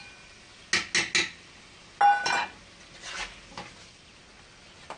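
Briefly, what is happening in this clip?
Metal pots and utensils clinking and scraping.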